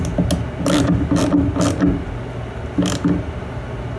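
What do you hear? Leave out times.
Small hand ratchet clicking as the screws on a plastic intake airbox cover are tightened.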